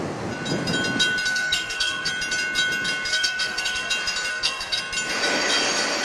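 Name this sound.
freight train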